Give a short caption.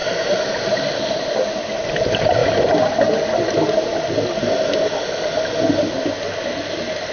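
Scuba diver's breathing heard underwater.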